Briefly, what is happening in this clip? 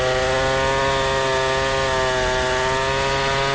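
Stihl 070 two-stroke chainsaw ripping a log lengthwise.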